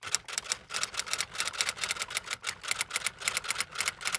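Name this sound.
typing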